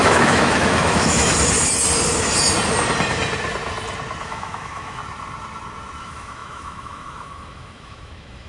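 The tail end of an intermodal freight train, flatcars carrying highway trailers, passing close at speed: wheels rumbling and clattering over the rail joints, with a brief high-pitched squeal about one and a half seconds in. The sound then fades steadily as the train moves away.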